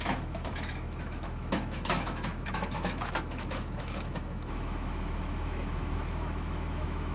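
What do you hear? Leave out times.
Linked .50-caliber ammunition belts rattling and clinking as they are handled and fed at a vehicle-mounted machine gun, over the steady low hum of an idling MRAP engine.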